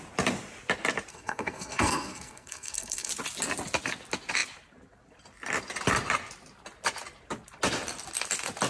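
Ice-climbing tools and crampons striking and chipping ice: a string of sharp knocks with scraping, clattering ice and clinking metal between them. The loudest strike comes about one and a half seconds in, and there is a short pause past the middle.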